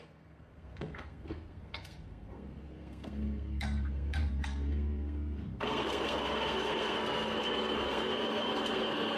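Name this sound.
coffee grinder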